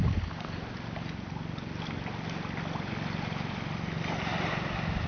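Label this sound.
wind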